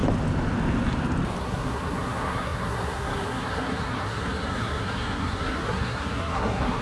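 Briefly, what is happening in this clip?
Steady wind blowing across the microphone.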